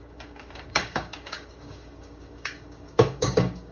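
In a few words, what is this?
food container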